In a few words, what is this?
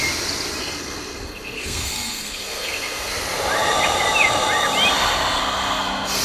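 bird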